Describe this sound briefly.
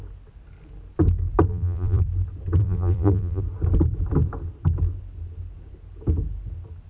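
Knocks, bumps and water sloshing on a fishing kayak as the angler lands and handles a small hooked fish.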